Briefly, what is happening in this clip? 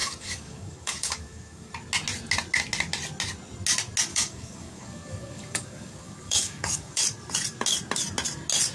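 A spoon beating eggs in a small bowl.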